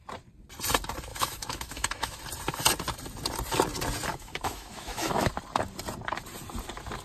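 Paper mailing envelope being torn open and crinkled, a dense crackling run that starts about a second in.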